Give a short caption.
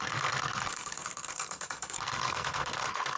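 A crowd of marbles rolling down a carved wooden zigzag track, clattering against the wood and each other as they drop into a plastic toy dump-truck bed.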